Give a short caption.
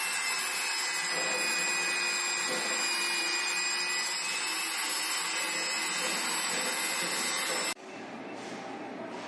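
Hand-held electric marble polisher running with a grey polishing pad pressed against a marble slab: a steady motor whine over a rubbing, grinding hiss.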